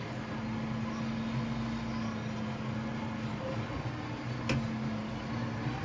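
Valtra N141's 4.9-litre SISU diesel engine running steadily, heard from inside the tractor's cab while it is driven. A single sharp click comes about three-quarters of the way through.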